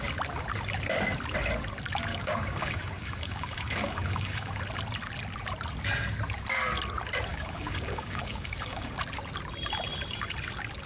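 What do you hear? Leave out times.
Stainless steel bowls and pots being handled and washed.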